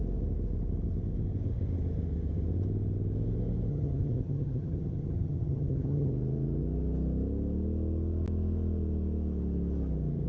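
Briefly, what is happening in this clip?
Side-by-side UTV engine heard from onboard, its pitch rising and falling as the throttle is worked on and off along a rough dirt trail.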